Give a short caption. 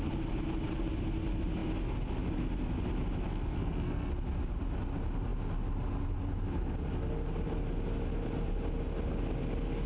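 Car interior road noise: steady low rumble of the tyres and engine while driving, the engine note drifting up and down a little.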